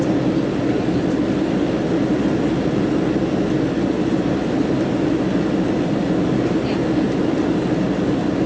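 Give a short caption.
Steady cabin drone of a Boeing 767-300 in the climb, heard from a seat over the wing: the low, even rush of its Rolls-Royce RB211 turbofans and the airflow along the fuselage.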